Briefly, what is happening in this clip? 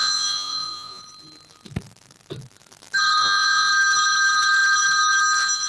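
A phone ringing.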